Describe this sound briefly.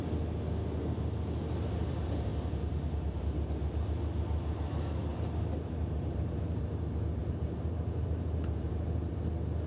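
Steady low drone of a KiHa 72 series diesel railcar's engine, heard from inside the passenger car.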